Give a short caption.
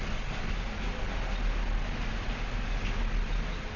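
Road vehicle on the move: a steady low engine and road rumble.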